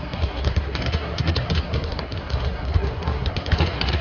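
A large engine rumbling low and unevenly at low throttle, with scattered short crackles.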